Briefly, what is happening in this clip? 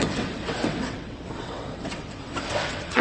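Metal scraping and clunking as a tube flat fender is worked against the Jeep's body.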